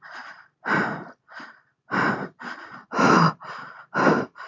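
A person's heavy, fast breathing close to the microphone: five loud breaths about a second apart, each followed by a softer one. It is the rider's frightened breathing on a steep dirt road.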